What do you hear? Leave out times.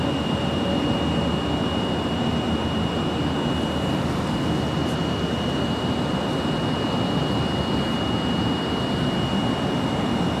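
Jet engines of a taxiing airliner at idle: a steady low rumble with a thin high whine over it.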